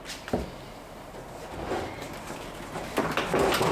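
Handling noise from the plastic sections of a vertical aeroponic tower garden being gripped to be lifted apart. A single light knock comes about half a second in, and a short run of knocking and scraping follows near the end.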